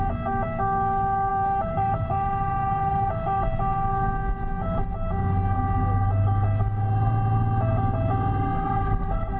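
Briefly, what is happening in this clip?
Fire engine's siren sounding continuously, heard loud from inside the truck's cab, its tone dipping briefly again and again. Underneath.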